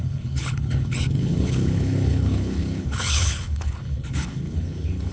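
WPL C24 RC pickup truck crawling through loose wet soil under a load of cassava stems: a steady low hum from its small electric motor and gears, broken by short gritty scrapes of the tyres churning the dirt, the longest about halfway through.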